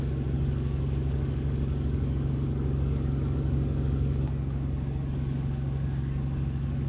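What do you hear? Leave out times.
Light helicopter's engine and rotor droning steadily in flight, heard from inside the cabin.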